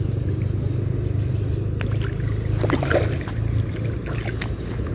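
A hooked fish thrashing and splashing at the water's surface close to the bank, in a cluster of splashes loudest about three seconds in, over a steady low rumble.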